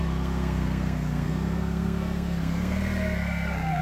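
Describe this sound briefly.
Polaris RZR side-by-side's engine revving under load while clawing up a steep slickrock ledge.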